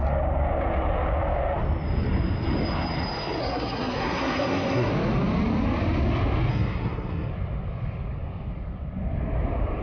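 A Greek F-4E Phantom II's twin J79 turbojets roar as the fighter makes a low pass. A high engine whine drops slightly in pitch just before the loudest point, about halfway through. The jet noise swooshes and sweeps in pitch as it goes by, then fades as the aircraft pulls away.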